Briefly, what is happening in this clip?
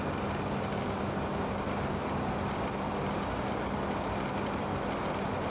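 Insects chirping in short, high pulses that repeat unevenly, over a steady background hiss and a low hum.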